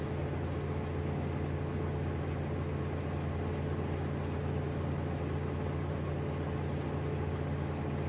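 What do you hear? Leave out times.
Foley Belsaw circular sawmill running, its blade spinning free without cutting, a steady low drone. A few sharp knocks and clacks sound through it as the log and carriage are handled.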